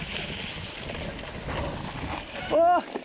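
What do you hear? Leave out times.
Mountain bike rolling fast down a leaf-strewn dirt trail: steady wind buffeting the handlebar-mounted camera's microphone, over tyre rumble on dirt and leaves.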